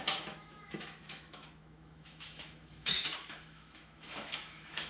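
License plate being taken off a car's front bumper: a string of light clicks and knocks from handling the plate and its fasteners, with one louder metallic clatter about two and a half seconds in.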